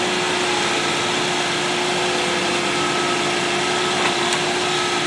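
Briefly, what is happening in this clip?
Ditch Witch compact tracked trencher running steadily while its digging chain cuts through soil.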